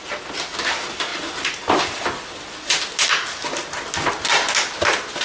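A fabric deer decoy being strapped onto a compound bow: cloth rustling and a string of short scratchy rasps from its Velcro straps, the loudest about two and a half and four and a half seconds in.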